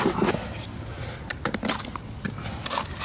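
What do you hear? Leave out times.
Hands mixing and kneading damp groundbait in a container.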